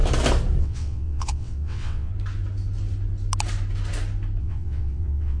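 Steady low electric hum inside a regional train carriage, with two sharp ticks about two seconds apart.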